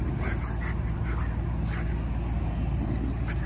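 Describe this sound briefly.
Two young dogs, a golden retriever and a small brindle dog, play-wrestling with quick short dog sounds scattered through and no barking, over a steady low hum.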